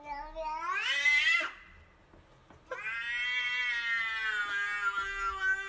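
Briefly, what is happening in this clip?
Domestic cat making two long, drawn-out meows.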